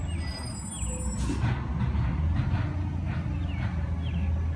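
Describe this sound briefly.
Recycling truck engine running at low speed, a steady low rumble.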